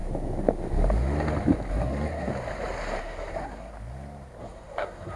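Silver Nissan X-Trail driving slowly past through slushy mud ruts and pulling away, its engine and tyre sound fading.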